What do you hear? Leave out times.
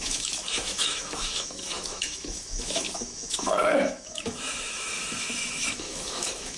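Close-miked chewing and lip-smacking as smoked pork feet and rice are eaten by hand, a run of short wet clicks and smacks.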